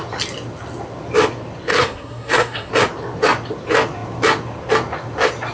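Close-miked chewing of ramen pasta noodles: short, regular mouth clicks about twice a second, starting a little under one and a half seconds in.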